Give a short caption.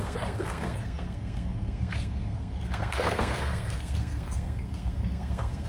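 Water splashing and sloshing in a swimming pool as a kayak paddle dips and a dog swims alongside.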